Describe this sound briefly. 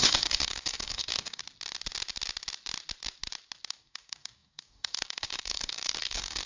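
Ground fountain firework spraying sparks with a loud hiss.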